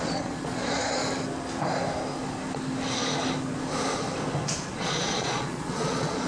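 A person breathing close to the microphone, soft hissy breaths about every two seconds, over a faint steady hum and small-room tone, with a couple of small clicks.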